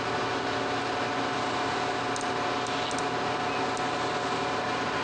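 Steady hum of machine-shop equipment with several constant tones, like a motor or fan running. A few faint light ticks come about halfway through.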